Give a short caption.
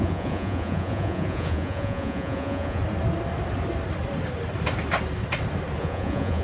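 Inside a Solaris Urbino 15 III city bus on the move: a steady low engine and road rumble, with a faint whine that rises and falls as the bus changes speed.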